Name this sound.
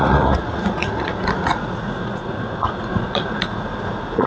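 room noise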